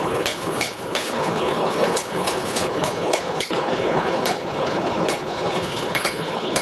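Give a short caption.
Blacksmith's hand hammer striking red-hot steel of a seax blade on an anvil, in quick runs of sharp ringing blows.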